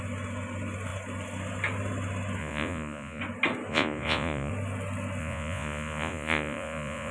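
Komatsu PC200 long-arm excavator's diesel engine running steadily while it digs. Sharp knocks and clanks come from the bucket and arm working the ground, most of them bunched around the middle and one more near the end.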